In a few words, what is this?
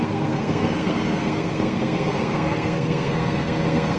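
motorcycle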